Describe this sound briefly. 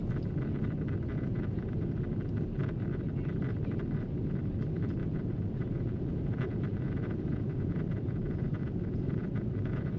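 Steady cabin noise of a Boeing 777-200 airliner in flight: a loud, even, deep roar of engines and rushing air, with a faint steady high whine above it.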